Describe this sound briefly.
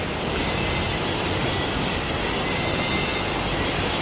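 Steady rushing mechanical background noise with a faint high whine, and a faint click or two as wires and connectors are handled.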